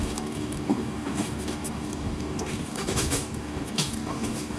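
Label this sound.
hand tools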